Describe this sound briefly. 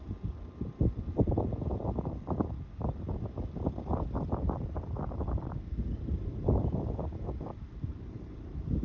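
Wind buffeting the microphone in irregular low rumbling gusts.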